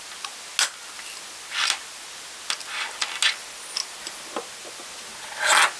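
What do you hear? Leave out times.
Small metal clicks and handling noises of a quartz pocket watch's hinged case being closed by hand.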